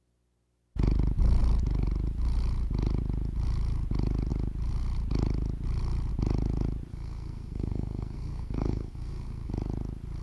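A domestic cat purring close to the microphone, starting about half a second in after a brief silence, swelling and easing with each breath about once a second.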